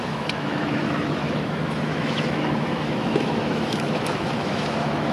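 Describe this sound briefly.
Steady low drone of a motorboat's engine running past, under wind on the microphone and the wash of waves.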